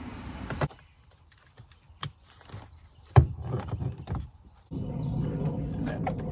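Plastic speaker grille being handled and fitted onto a car door panel: scattered clicks and knocks of plastic, the sharpest about three and a half seconds in. A steady low rumble sets in during the second half.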